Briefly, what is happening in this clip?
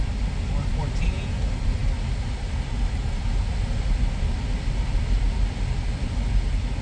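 Steady low rumble of road, tyre and engine noise inside a 2019 Ford Ranger pickup's cab while it is driven at about 60 km/h.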